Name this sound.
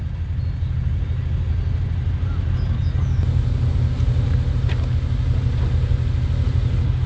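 car engine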